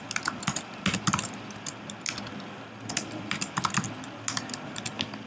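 Typing on a computer keyboard: irregular, fairly quiet key clicks in short runs as a few words are typed.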